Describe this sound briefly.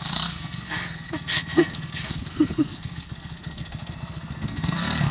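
Dirt bike engines revving up and dropping back over and over, the pitch climbing and falling with each throttle burst and gear change as the bikes ride a sand track.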